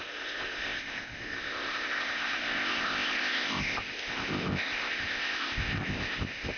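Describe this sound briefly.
The engine of a 1989 Yamaha Moto-4 250 ATV, a single-cylinder four-stroke, running under throttle and rising in pitch as it speeds up, with wind buffeting the helmet microphone.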